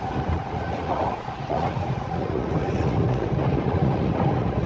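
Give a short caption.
Mumbai suburban local train running at speed, heard from on board: steady rolling noise with wheels clattering over rail joints.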